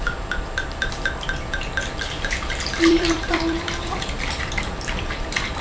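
Wine poured from a bottle into a glass: a quick run of even glugs, about five a second, rising slightly in pitch, then trailing off.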